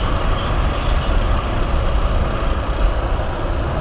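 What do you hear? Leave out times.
Single-cylinder motorcycle engine running while riding, with heavy wind rumble on the microphone.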